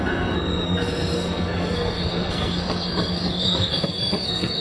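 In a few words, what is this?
train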